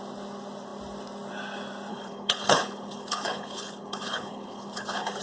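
Stir-fry vegetables frying in a pot over a steady low hum. From about two seconds in, a wooden spoon stirs through them with a run of short scrapes and knocks against the pot.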